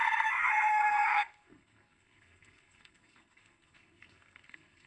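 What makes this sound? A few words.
rooster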